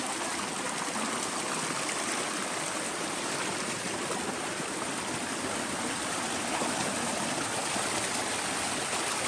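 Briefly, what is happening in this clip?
Shallow rocky mountain stream running over stones.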